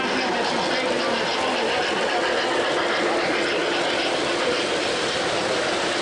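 O-gauge three-rail model passenger train rolling steadily along its track, with many people talking in the background.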